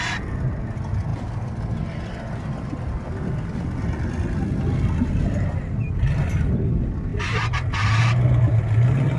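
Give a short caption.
Off-road 4x4's engine running low.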